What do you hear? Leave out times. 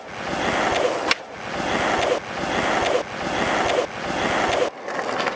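Skateboard wheels rolling back and forth across a half-pipe ramp.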